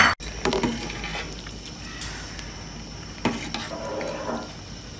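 Metal ladle stirring rice porridge in a stainless steel pot, with a few light clinks and scrapes against the pot. A brief loud burst of noise in the first half-second cuts off sharply.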